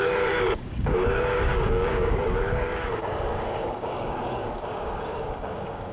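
G-scale model train cars rolling past on outdoor garden-railway track, with wind on the microphone. A wavering two-note tone rides over the rolling noise and stops about two and a half seconds in, and the sound drops out for a moment about half a second in. The noise grows fainter as the last cars go by.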